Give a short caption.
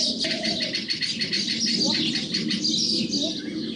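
Birds chirping and chattering in quick, high runs throughout.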